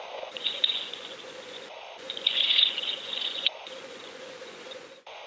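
Outdoor ambience: high chirping over a steady hiss, changing abruptly several times as if cut together, with louder chirps about half a second in and around two and a half seconds in.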